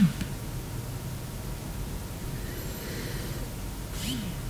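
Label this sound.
phone vibration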